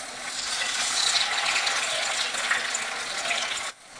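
Semolina and green pea tikkis shallow-frying in hot oil in a pan over medium heat: a steady sizzle that cuts off abruptly just before the end.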